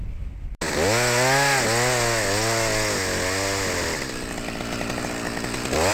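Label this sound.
chainsaw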